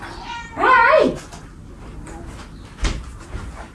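A house cat meowing once, one drawn-out meow about a second in, rising and then falling in pitch. A few faint knocks follow near the end.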